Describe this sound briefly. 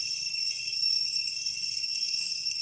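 Cicadas droning in a steady, unbroken high-pitched chorus.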